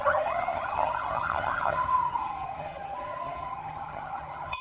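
Emergency vehicle sirens: a fast yelp for about the first two seconds over a slower rising and falling wail, then the wail alone, with low traffic rumble beneath. The sound cuts off suddenly just before the end.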